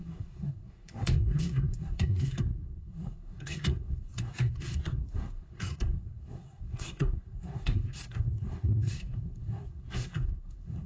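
Ratchet wrench on the crankshaft pulley bolt clicking in irregular runs as a 2011 Honda Pilot's V6 is turned over by hand, clockwise, through a full revolution. This is a check of the freshly set timing-belt marks and that no valve strikes a piston. A low rumble runs under the clicks.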